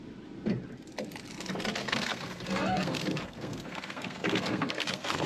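Dry branches and scrub crackling, snapping and scraping along the side of a 4x4 truck as it pushes through fallen trees on a bush track. The crackle builds from about half a second in, with a short squeal rising and falling about two and a half seconds in.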